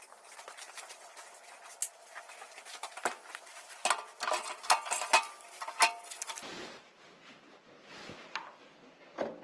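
Metal clinks, clicks and knocks of hand work with tools and parts. The loudest are a cluster of ringing clanks about four to six seconds in, followed by quieter rustling and a few soft knocks.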